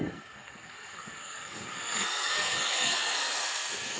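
Traxxas RC truck running on asphalt: a motor whine with tyre noise that swells from about a second in and eases slightly near the end.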